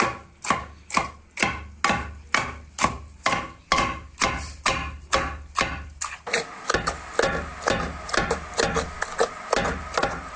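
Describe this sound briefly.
Long wooden pestle (ulakkai) pounding a minced meat, onion, ginger and garlic mixture in a mortar (ural), grinding it to a fine paste for kola urundai.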